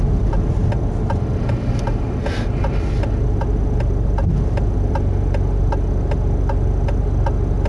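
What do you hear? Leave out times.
A car's turn indicator ticking steadily over a low engine idle, heard inside the cabin.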